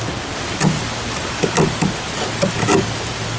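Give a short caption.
Old Timer pocket knife blade shaving curls down a dry maple stick.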